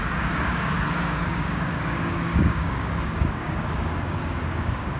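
Steady road noise and low engine hum of a car driving slowly, with two brief low thumps, one about two and a half seconds in and one about three and a half seconds in.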